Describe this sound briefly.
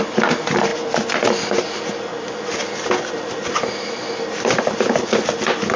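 Pieces of squirrel meat rattling and knocking inside a lidded plastic container as it is shaken with flour, a fast, uneven clatter.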